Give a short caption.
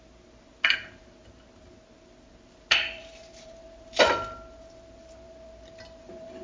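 Pieces of cinnamon bark, ginger and apple slices dropped into a pot with a few separate clunks.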